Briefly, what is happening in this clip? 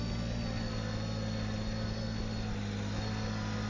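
Kubota BX1880 compact tractor's small three-cylinder diesel running steadily at working speed.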